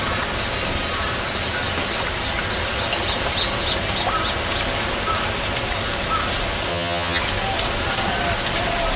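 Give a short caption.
Outdoor ambience of birds chirping over a steady high-pitched tone.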